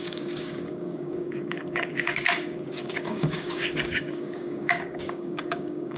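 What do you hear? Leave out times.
Hand screwdriver driving screws into a plastic dishwasher drain pump housing, with irregular clicks and short scrapes from the tool and the plastic pump parts being handled.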